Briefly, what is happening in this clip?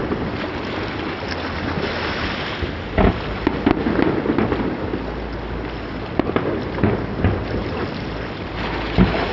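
Aerial fireworks shells bursting over the sea.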